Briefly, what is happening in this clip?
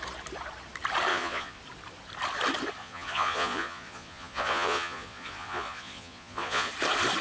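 Muddy shallow water splashing and sloshing as a person gropes through it by hand and wades in it.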